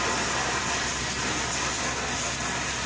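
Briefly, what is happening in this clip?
Hot-water extraction wand spraying and vacuuming water off a tile floor: a steady loud hiss of suction.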